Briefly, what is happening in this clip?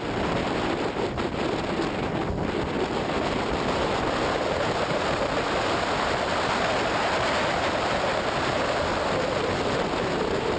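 Opel Speedster running at speed on a race track, heard from an onboard camera: the engine under load, buried in heavy wind rush on the microphone.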